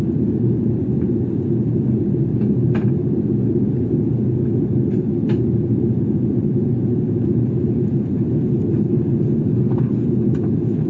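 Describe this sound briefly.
Steady cabin noise inside a jet airliner on descent: the constant low rumble of the engines and the airflow past the fuselage.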